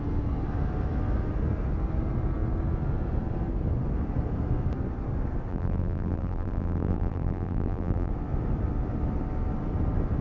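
Wind buffeting the microphone on a motorcycle riding at speed, a continuous rumble, over the steady drone of the bike's engine, which sinks into the wind about three seconds in.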